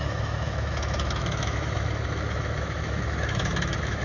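Diesel engine of a Mahindra 265 DI tractor running steadily with a low rumble as it pulls a loaded sugarcane trolley through soft tilled soil.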